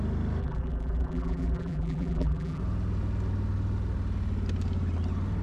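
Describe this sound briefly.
Can-Am quad (ATV) engine running continuously as the rider works the throttle, the revs rising and falling.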